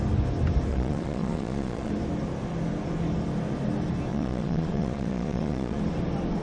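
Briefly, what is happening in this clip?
Steady outdoor background rumble on a racetrack grid, with a faint low hum and no distinct events.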